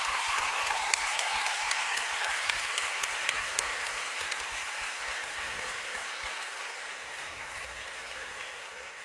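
Audience applauding in a hall, starting loud and slowly dying away.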